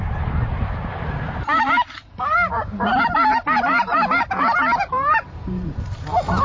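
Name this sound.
goose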